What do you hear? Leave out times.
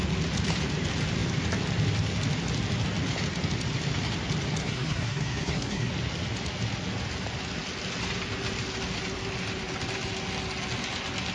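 N scale model freight train rolling past on the layout: a steady rattling rush of small wheels on the track.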